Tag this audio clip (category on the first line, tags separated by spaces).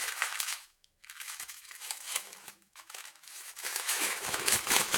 Sound effects > Objects / House appliances
paper foley original texture crumple